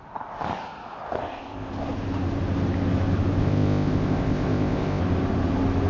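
City bus engine running steadily, heard from inside the passenger cabin, its drone rising slightly in pitch near the end. A few short knocks come just before the drone sets in.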